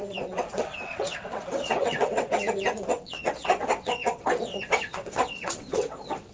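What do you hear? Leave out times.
Domestic roosters clucking and chirping in short repeated calls, with many small clicks and taps among them.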